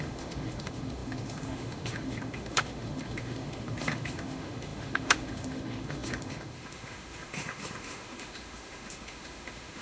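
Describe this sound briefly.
Persian cat lapping water from a thin trickle running out of a bathroom faucet: irregular wet clicks of its tongue, with the water dripping into the sink.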